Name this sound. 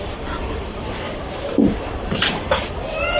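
animal call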